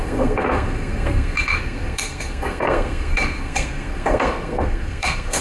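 Shuffleboard discs and cues being handled, knocking together in about a dozen sharp, irregular clacks over a low steady background.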